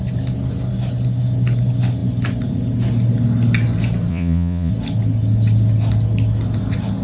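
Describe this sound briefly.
Tiny kitten suckling milk from a feeding bottle's nipple: wet sucking and smacking clicks.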